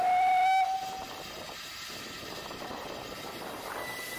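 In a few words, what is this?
steam locomotive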